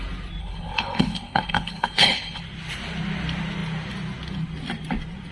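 Steel washers and metal parts clinking and tapping against the steel pivot of a welded front swing arm as they are fitted by hand: a string of short sharp clinks, the loudest about two seconds in, then a few scattered ones.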